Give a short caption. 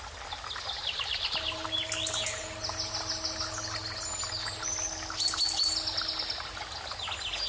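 Mixed chorus of birds singing and calling: overlapping high chirps, trills and whistled notes.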